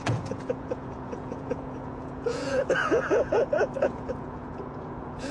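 A man laughing wildly in quick bursts, briefly at the start and again in a longer spell in the middle, over a steady low hum.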